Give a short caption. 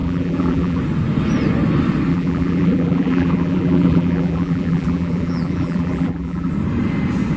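Aircraft engines running as planes roll and taxi on the runway and taxiway, in several short clips.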